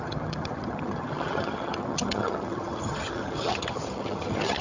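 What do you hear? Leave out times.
Climbing rope and gear being handled.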